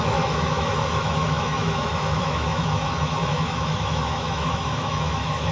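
Steady rushing noise with a low hum.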